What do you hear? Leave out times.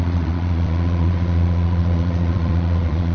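Scania N94UB Omnicity single-decker bus heard from inside the passenger cabin as it drives along: a steady low engine drone with road noise, swelling and easing slightly as it pulls. A thin steady whine rides over it.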